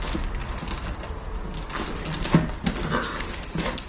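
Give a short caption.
Clear plastic packaging crinkling and rustling as a boxed oil pan is unwrapped, with a few sharp knocks.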